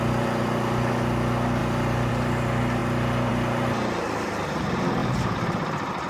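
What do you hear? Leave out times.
Small single-cylinder engine of a 400-litre Menegotti concrete mixer running steadily and turning the loaded drum, with a grinding mechanical clatter over the engine hum.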